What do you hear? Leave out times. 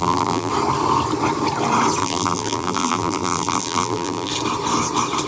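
Tap water running hard into a stainless steel kitchen sink and rushing down the drain.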